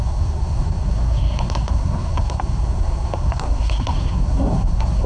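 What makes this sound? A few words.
bird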